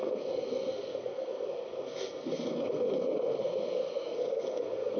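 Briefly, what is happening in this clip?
Muffled underwater noise of scuba breathing through a regulator.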